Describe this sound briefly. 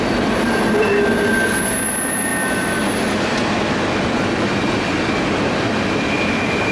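A CN freight train's cars rolling past on steel rails in a steady rush of wheel noise.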